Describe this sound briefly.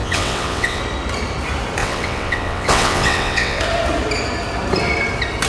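Badminton doubles rally: several sharp racket strikes on the shuttlecock, each echoing briefly in the hall, among short high squeaks of court shoes on the mat.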